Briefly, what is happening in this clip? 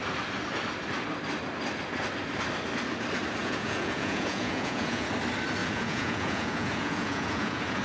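Freight cars, tank cars and boxcars, rolling past close by: steel wheels clicking and clattering over the track in a steady, continuous run, without a locomotive's engine.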